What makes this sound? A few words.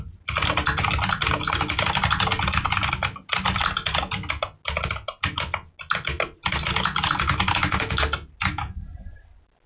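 keyboard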